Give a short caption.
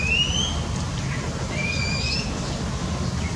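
Birds chirping in the background.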